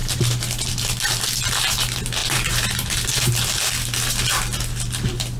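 A trading card pack's wrapper being torn open and crinkled by hand, a run of irregular crackling and tearing rustles that eases off near the end.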